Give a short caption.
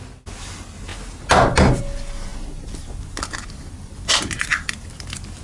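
An egg cracked on a hard edge.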